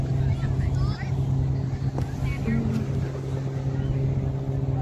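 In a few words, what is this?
engine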